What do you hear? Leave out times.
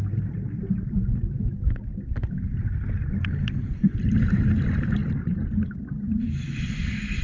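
Scuba regulator breathing underwater.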